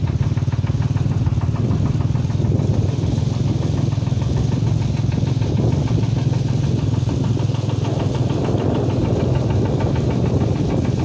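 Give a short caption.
Motorcycle engine running steadily under way.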